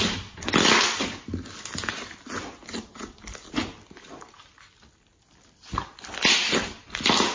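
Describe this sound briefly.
Glossy slime being squeezed, kneaded and stretched by hand, making irregular squishing bursts with short quiet gaps.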